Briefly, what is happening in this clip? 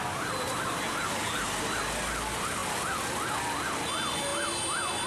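Emergency vehicle siren warbling fast.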